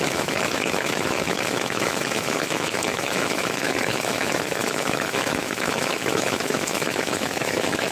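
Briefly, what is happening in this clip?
Rain falling steadily onto wet paving: an even hiss made of countless small drop impacts.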